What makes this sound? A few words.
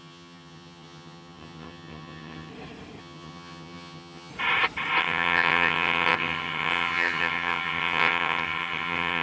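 train horn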